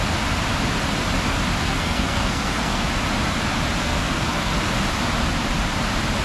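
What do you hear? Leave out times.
Waterfall pouring: a steady, even rush of water.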